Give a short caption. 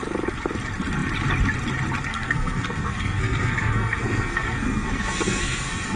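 Underwater ambience picked up by a dive camera: a steady low rumble and hiss, with a few brief brighter bursts along the way.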